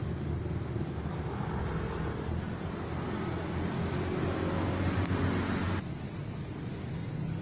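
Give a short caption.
Steady rumble of road traffic and vehicle engines.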